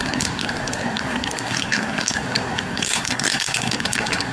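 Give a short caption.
Plastic clicks, snaps and rattles of a vintage G1 Transformers Hot Rod toy being handled and transformed from car to robot mode, its parts shifting and joints snapping into place. The clicks come irregularly.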